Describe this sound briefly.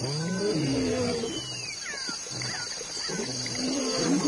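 Lions growling.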